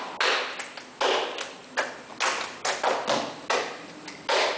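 Cheerleaders' hand claps in a cheer rhythm, roughly two sharp claps a second, each ringing on briefly in the echo of a tiled room.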